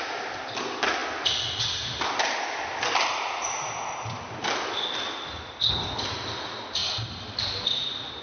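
A squash rally: the ball cracking off rackets and the court walls every half second to a second, with shoes squeaking in short, high chirps on the wooden floor.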